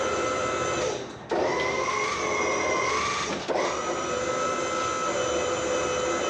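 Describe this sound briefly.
Handheld power tool's electric motor running at speed with a steady whine, spinning up quickly at each start. It runs in three long runs.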